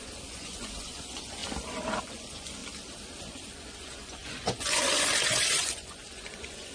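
Wet boiled-down honeycomb and its water tipped from a plastic basin into a mesh straining cloth: a couple of small splashes, then one loud wet splash lasting just over a second, about five seconds in.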